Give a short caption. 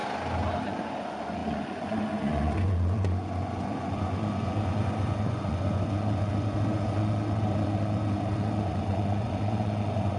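Motorcycle engine running steadily as the bike rides along.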